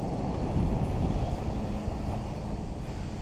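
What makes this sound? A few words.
wind noise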